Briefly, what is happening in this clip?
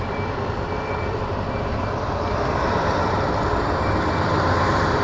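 Mercedes-Benz O403 coach converted to a motorhome driving slowly off a ferry ramp, its diesel engine running steadily and growing louder as it comes closer. A steady high tone sounds over the engine throughout.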